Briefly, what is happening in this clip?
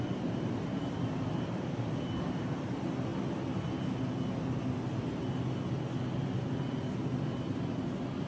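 Manyosen tram car 7075 standing at a stop, its onboard equipment giving a steady hum with a faint high whine.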